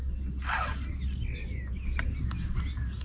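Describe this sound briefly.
Hooked pike splashing and thrashing in shallow water as it is drawn into a landing net, in a series of short splashes.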